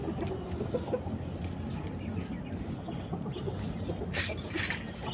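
Caged chickens clucking, with a couple of louder, sharper sounds near the end.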